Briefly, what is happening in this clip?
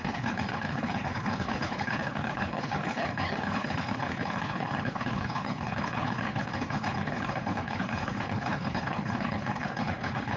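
Breville Sous Chef food processor running its peeling cycle on whole beets: a steady motor whir with a dense rattle of beets tumbling against the bowl.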